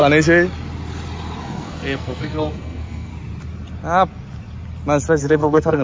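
A person's voice speaking in short phrases with pauses between them, over a steady low rumble.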